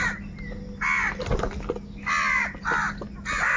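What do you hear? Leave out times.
House crows cawing: about seven harsh, hoarse caws in quick succession, some short and some drawn out, from several birds in a flock.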